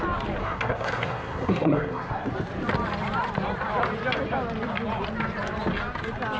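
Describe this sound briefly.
Overlapping voices and shouts of players and onlookers at an outdoor street-hockey game.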